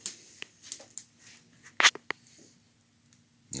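Cedar kindling fire crackling in a wood cookstove's firebox: a handful of sharp pops, the loudest about two seconds in.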